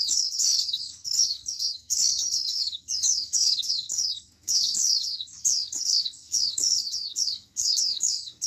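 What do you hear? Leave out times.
A large flock of white-eyes (pleci) twittering all at once.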